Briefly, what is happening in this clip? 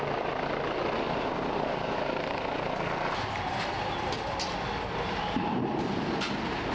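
Riot street noise: a crowd's voices and shouts, not clear as words, over a steady engine drone.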